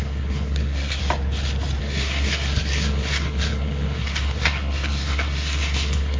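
Fabric rustling and scattered light clicks as hands work the drawstring of a cloth rod bag and slide a fishing rod out of it, over a steady low rumble.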